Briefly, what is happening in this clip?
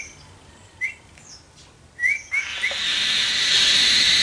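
A tame bird of prey calling again and again at feeding time.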